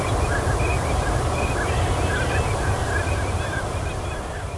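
A flock of waterbirds calling in many short, repeated notes over a steady low rumble, slowly getting quieter toward the end.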